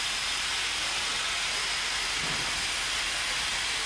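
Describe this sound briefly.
Steady rushing noise of a passenger train in motion, heard from an open coach window: air rushing past and wheels rolling on the track.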